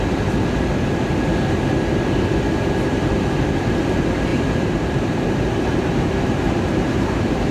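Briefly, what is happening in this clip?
Steady cabin noise inside an Airbus A320-232 in flight: the drone of its IAE V2500 turbofan engines and the rush of air over the fuselage, with a faint high steady whine over it.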